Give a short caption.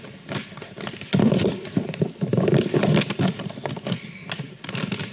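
Handling noise from a handheld microphone: irregular knocks, rubbing and rustling as it is moved about with a sheet of paper.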